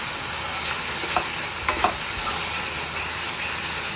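Grated carrot halwa sizzling in ghee in a stainless steel kadai as it is stirred with a wooden spatula. The spatula gives a few short scrapes against the pan around the middle.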